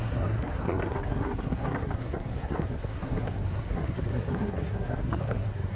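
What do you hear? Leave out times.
A BMW maxi-scooter's engine runs with a steady low drone while riding, with wind noise on the microphone.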